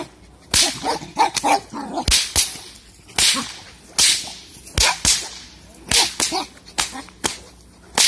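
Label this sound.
whip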